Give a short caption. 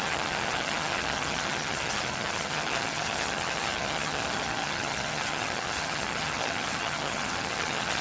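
Steady rain falling on an iron roof and wet paving, an even patter that holds at the same strength throughout.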